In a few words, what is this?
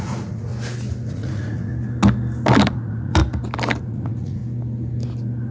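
knocks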